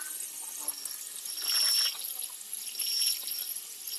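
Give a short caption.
Small metal lathe turning a round metal bar, with a steady hiss from the cut.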